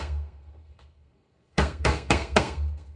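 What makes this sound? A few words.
hammer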